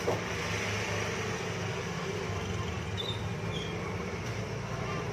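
A vehicle engine running steadily close by: an even low rumble with a hiss over it.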